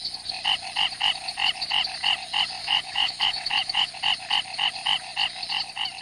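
Male frogs calling in a fast, even series of short croaks, about four or five a second, over a steady high background hum. These are the males' night calls, staking out territories and attracting females at the start of the breeding season.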